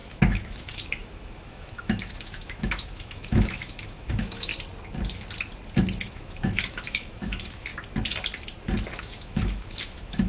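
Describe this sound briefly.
Hand kneading chunks of pork in a bowl of thick marinade.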